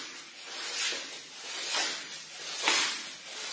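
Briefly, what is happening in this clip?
Wet shag rug being squeegeed.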